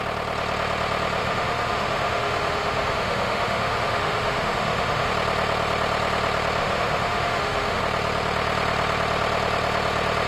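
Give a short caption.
Ford 5600 tractor's three-cylinder diesel engine running steadily.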